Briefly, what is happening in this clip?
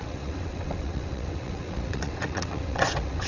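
Hand screwdriver driving a short screw through a licence plate into a plastic licence plate bracket.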